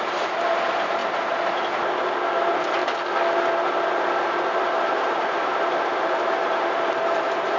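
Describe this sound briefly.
Steady cabin noise inside an Isuzu Gala highway coach: a hum with a faint wavering whine.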